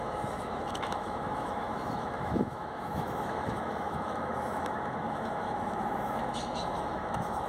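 Steady outdoor motor-vehicle noise from a street, an even continuous rumble, with a brief separate sound about two and a half seconds in.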